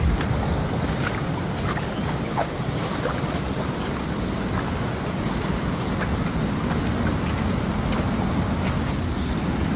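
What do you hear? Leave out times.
Steady rushing wind noise buffeting a handheld phone microphone, with a few faint scattered clicks of footsteps on a wet, stony trail.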